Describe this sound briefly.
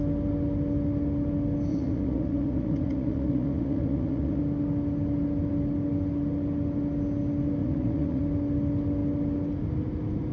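Airbus A319 cabin noise in flight: a steady rush of air with a steady humming engine drone.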